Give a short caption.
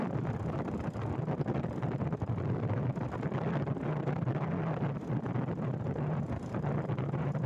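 Motorcycle engine running steadily under way, its low hum mixed with wind rushing on the microphone.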